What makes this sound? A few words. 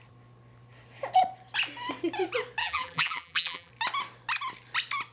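baby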